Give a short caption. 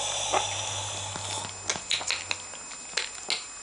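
A run of sharp clicks.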